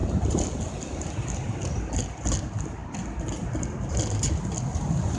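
Steady rumble of road and engine noise heard inside a moving car, with a few short knocks from bumps, the loudest near the end.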